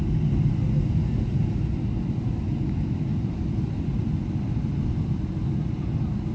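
Steady low rumble inside the cabin of a Boeing 777 airliner as it taxis.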